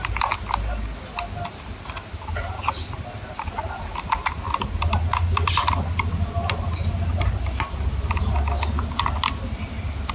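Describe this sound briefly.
Irregular sharp plastic clicks and taps from handling a plastic wall socket faceplate and thumbing its snap-in screw-cover caps into the screw holes, over a faint low rumble.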